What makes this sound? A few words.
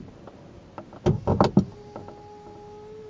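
aircraft engine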